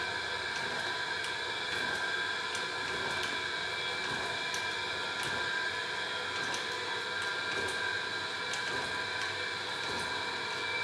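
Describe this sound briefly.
1850s Sharp & Stewart belt-driven slotting machine running and cutting, its ram stroking up and down with a faint regular tick each stroke, over a steady hum with several held tones. The connecting rod has a little play, quietened with thick gear oil.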